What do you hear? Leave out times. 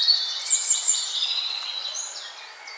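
Birdsong.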